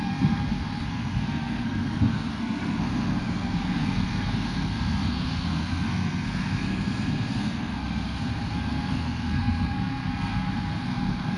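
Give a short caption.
Street traffic heard from high above: a truck and cars moving through an intersection, a steady low rumble with faint engine and tyre tones.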